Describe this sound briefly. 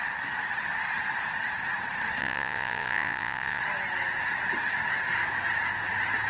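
A huge flock of snow geese calling in flight, thousands of honking calls blending into one continuous din.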